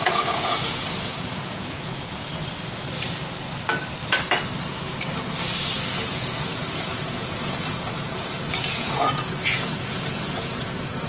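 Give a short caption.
Food frying in hot oil in a pan.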